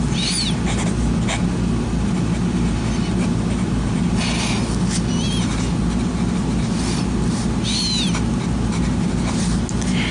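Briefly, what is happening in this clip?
Medium steel nib of a Jinhao 159 fountain pen scratching across lined paper in short, separate strokes as words are written, some strokes with a brief high squeak. A steady low hum sits underneath.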